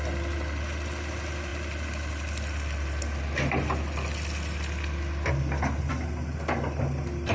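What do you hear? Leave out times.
Hitachi wheeled excavator's diesel engine running steadily while its bucket digs into stony gravel.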